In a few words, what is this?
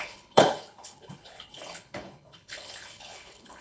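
water splashing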